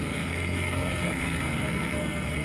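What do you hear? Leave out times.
Single-engine propeller plane taxiing at low power: a steady, low piston-engine drone with a rapid propeller throb.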